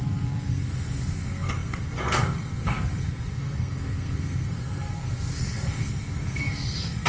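Diesel engine of a Cat 320D hydraulic excavator running steadily under load, with a few sharp clunks about one and a half to two and a half seconds in as its bucket dumps soil into a six-wheel dump truck's bed, and another clunk near the end as the bucket bites into the ground.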